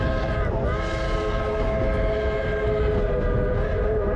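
Durango & Silverton narrow gauge steam locomotive blowing its chime whistle in a long, steady chord over the rumble of the moving train. The pitch dips and comes back about a second in as the whistle is eased and pulled again, and the chord ends near the end.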